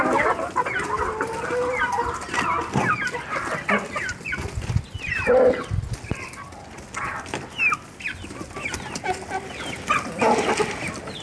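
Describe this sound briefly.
A flock of chickens clucking while feeding, with many short, overlapping calls throughout and a few sharp clicks.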